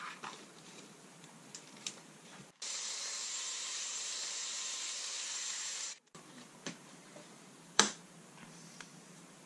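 Cordless Dyson stick vacuum switched on for about three and a half seconds, a steady hiss that starts and stops abruptly, sucking dust out of an opened stage light's base. A single sharp click follows about two seconds later, among lighter handling clicks of small parts.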